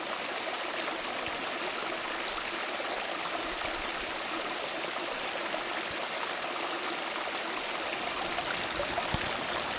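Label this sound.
stream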